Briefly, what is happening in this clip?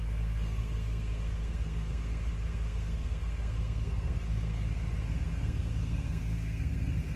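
Small passenger boat's engine running steadily, heard on board: a loud, even, low drone.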